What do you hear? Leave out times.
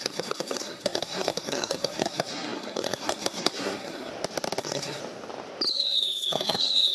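A Nuclear Shockwave 600-shot compound firework cake firing in rapid volleys: a dense, continuous string of shots, bangs and crackling, with two brief lulls between sequences.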